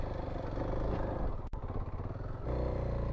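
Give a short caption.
Kawasaki KLX dual-sport motorcycle's single-cylinder engine running steadily under load on a rough, rocky track, with clattering from the ground.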